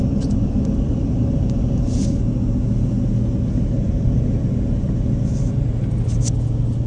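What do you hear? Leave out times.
Car interior driving noise: a steady low rumble of engine and tyres on the road.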